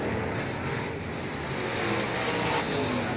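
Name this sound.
race car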